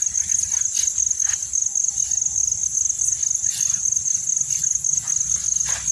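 Night insects trilling, a high, steady, fast-pulsing chirr that runs on without a break, typical of crickets. Faint scattered rustles and ticks of someone walking through vegetation sit beneath it.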